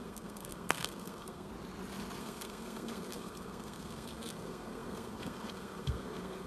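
Honeybees buzzing in a steady hum over an opened hive full of bees, with a single sharp click about half a second in.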